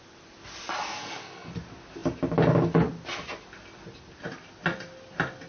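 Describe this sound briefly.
Knocks and clicks from a small Märklin toy steam engine being handled on a wooden bench as its lever and flywheel are touched and moved.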